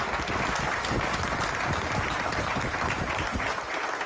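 Audience applauding: many hands clapping steadily, easing off near the end.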